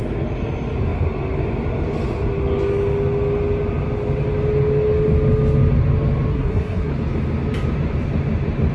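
Subway train running, heard from inside the carriage: a steady low rumble of wheels on rails. A whine sounds for a few seconds about one and a half seconds in, and there is a sharp click near the end.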